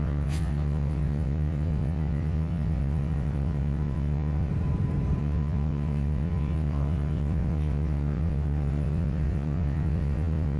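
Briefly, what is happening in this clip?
A steady low engine hum that does not change, under faint street noise.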